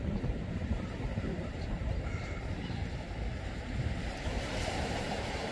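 Small sea waves washing onto a seaweed-covered shore, with wind buffeting the microphone as a low rumble. A wave breaks along the shoreline with a rising hiss near the end.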